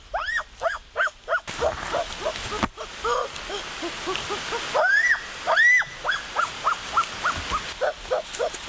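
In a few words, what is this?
animal calls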